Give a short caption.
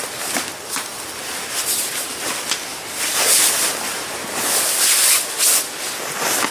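Sleeping bags being shaken out and spread over a sleeping pad: the fabric rustles and swishes in repeated surges, with a few sharp clicks in between.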